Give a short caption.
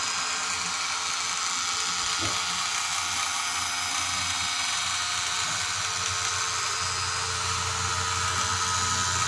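Small electric motor running steadily with an even, buzzing whine.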